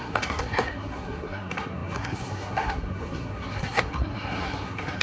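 Cardboard box being opened by hand and the sachets inside handled: a few scattered taps and scrapes.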